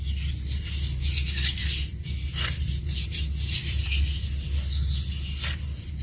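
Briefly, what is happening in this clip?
Hands rubbing and handling finished mulberry-wood spoons: skin rubbing over the wood, with light wooden clicks as the spoons are moved.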